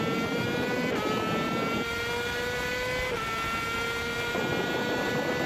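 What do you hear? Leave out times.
Suzuki GSX-R1000 inline-four engine under hard acceleration. The revs climb with short dips at gear changes.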